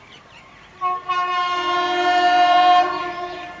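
Electric locomotive's horn sounding as the train approaches: a short toot about a second in runs straight into one long, steady blast that grows louder and stops shortly before the end.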